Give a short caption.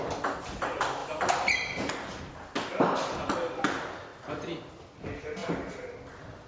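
Table tennis ball clicking back and forth off rackets and the table in rallies, with short pauses between points.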